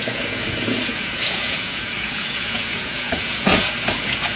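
A steady hiss of kitchen noise, with one sharp knock about three and a half seconds in.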